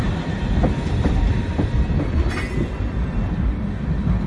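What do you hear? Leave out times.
Tank cars of a Union Pacific freight train rolling past close by: a steady heavy rumble of steel wheels on rail, with irregular sharp clanks.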